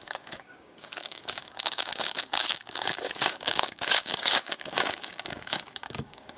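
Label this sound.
foil wrapper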